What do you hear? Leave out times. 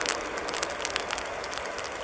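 Airbus A350-900's Rolls-Royce Trent XWB engines heard at a distance as the airliner slows on the runway after landing, a steady rushing jet noise, with many small crackles over it.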